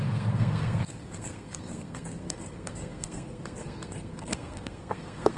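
Scissors snipping hair: a handful of quiet, sharp snips spaced out irregularly. A low steady hum underneath cuts off about half a second in.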